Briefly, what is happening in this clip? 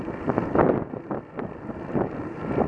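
Wind buffeting the microphone of a bicycle-mounted action camera, with road-bike tyre and road noise underneath, as a muffled, uneven rush.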